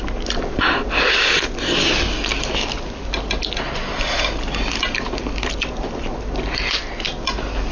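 Chewing of steamed lobster meat, with scattered sharp clicks and cracks as the cooked lobster's shell and legs are pulled apart by hand.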